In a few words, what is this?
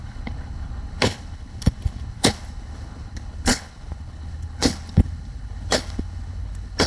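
knife chopping wood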